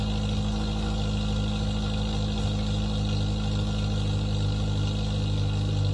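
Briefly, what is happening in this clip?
Honda Civic engine idling through an aftermarket header and catback exhaust with no catalytic converter, heard close to the exhaust tip. It runs steadily.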